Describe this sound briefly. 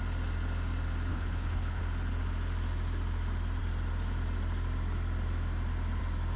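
Kubota compact tractor's diesel engine running steadily at low speed as the tractor drives slowly closer, growing slightly louder.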